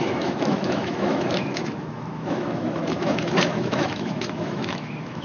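Flaming nunchucks being spun: a steady rushing noise with scattered sharp clicks and taps.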